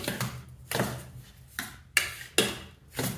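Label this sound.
steel bowl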